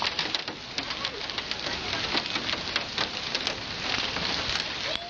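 Hail and heavy rain striking a car's hood and windshield: a dense, continuous stream of sharp hits over the steady hiss of rain.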